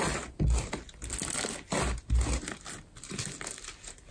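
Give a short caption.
Thick slime being kneaded, squeezed and pulled apart by hand, giving an irregular run of sticky crackles, pops and tearing sounds as the slime stretches and air pockets burst.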